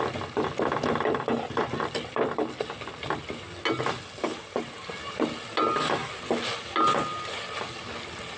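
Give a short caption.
Tomato chutney sizzling in an aluminium pot.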